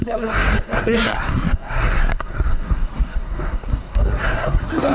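People laughing and voices too indistinct to make out, over low thumps and rustling throughout.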